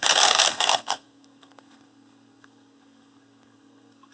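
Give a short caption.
QiYi Sail W 3x3 speed cube being turned fast in a solve.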